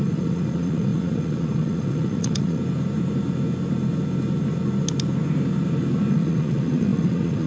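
Simulated belt conveyors in Factory I.O. running with a steady low rumble as they are forced on, with faint clicks twice.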